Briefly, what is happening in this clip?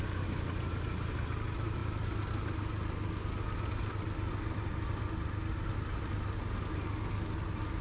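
Motorcycle engine running steadily while riding, its note rising and falling a few times, over a constant rush of wind and road noise.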